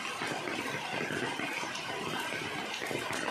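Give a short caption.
Steady rain falling on broad golden pothos leaves, many small drops striking the leaves in a dense, even patter.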